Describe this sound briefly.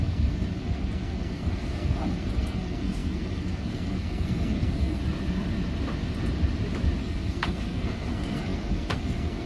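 GO Transit commuter train running between stations: a steady low rumble with a few faint clicks scattered through.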